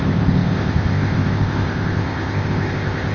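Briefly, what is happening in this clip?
Ocean surf breaking and washing up onto a sand beach, a steady rushing wash of waves, with wind rumbling on the microphone.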